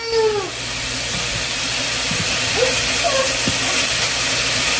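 Sliced beef, onion and carrot sizzling steadily in a frying pan, with a few light clicks as tongs stir it. A toddler's drawn-out whining cry trails off in the first half-second.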